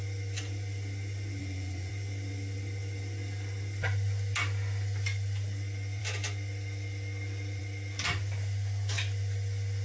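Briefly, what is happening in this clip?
Electric potter's wheel running with a steady low hum and a faint higher whine. A few short, sharp clicks and scrapes break in now and then.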